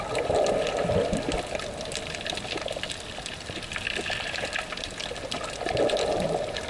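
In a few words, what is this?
water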